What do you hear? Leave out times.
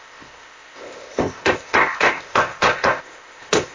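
Hammer blows on wooden planks.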